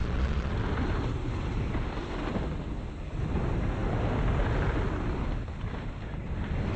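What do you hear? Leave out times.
Wind buffeting an action camera's microphone, mixed with tyre roar and the rattle of a mountain bike descending a rough dirt trail at speed.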